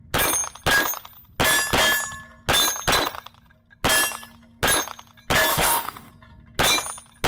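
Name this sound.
pistol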